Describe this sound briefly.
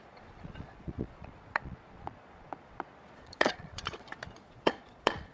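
A broad knife blade being batoned with a wooden stick to split kindling on a wooden stump: sharp knocks, each with a short metallic ring.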